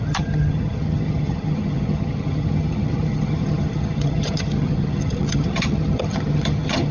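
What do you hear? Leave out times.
Plastic clicks and knocks of a seatback tray table being handled, its latch turned and the table folded down, over the steady low hum of an airliner cabin.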